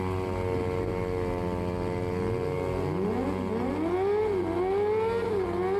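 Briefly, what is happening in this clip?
Sport motorcycle engines held at high revs during burnouts, spinning their rear tyres.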